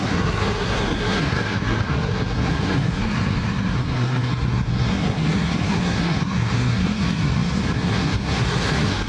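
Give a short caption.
Ducati 1299 Panigale S's Superquadro V-twin engine running hard on track, its pitch rising and falling as the rider accelerates and shifts, heard from an onboard camera under a steady rush of wind noise.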